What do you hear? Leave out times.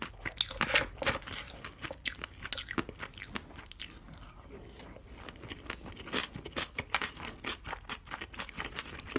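Close-miked eating of crab: shells cracking and crunching, with chewing and wet mouth sounds, many sharp clicks in quick succession.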